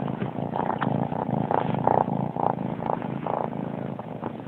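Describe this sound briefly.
Domestic cat purring right at the microphone, a steady pulsing rumble.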